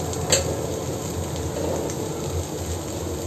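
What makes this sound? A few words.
frying food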